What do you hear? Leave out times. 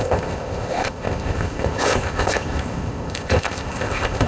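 A delivered package holding a tub of protein powder being opened by hand: irregular clicks, knocks and rattles of packaging being handled.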